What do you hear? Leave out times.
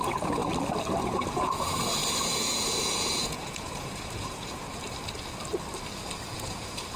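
Scuba diver breathing through a regulator underwater.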